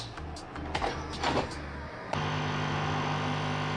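Clicks and knocks as the lever of a capsule coffee machine is lifted, a capsule put in and the lever pressed shut. About two seconds in, a sharp click and the machine's pump starts a steady, loud hum as it brews.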